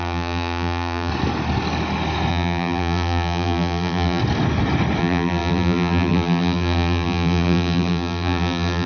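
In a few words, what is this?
tractor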